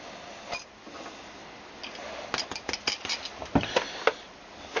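Light metallic clicks and clinks of a steel keyway broach being drawn out of the bush in a gear's bore and handled: one click under a second in, then a quick run of small clinks from about two and a half seconds, the loudest near four seconds, and one more near the end.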